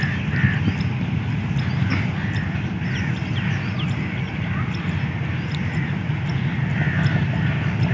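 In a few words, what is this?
bird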